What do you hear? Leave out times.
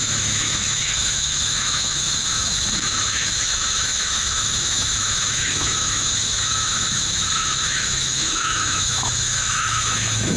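Outdoor chorus of insects: a steady high-pitched buzzing.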